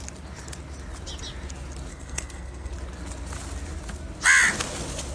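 A crow cawing: one loud caw about three-quarters of the way through, and a second caw starting at the very end, over a steady low rumble.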